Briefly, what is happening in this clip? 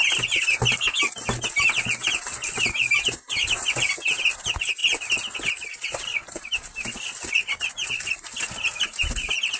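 A brood of young chicks peeping nonstop, many high cheeps overlapping into a steady chatter.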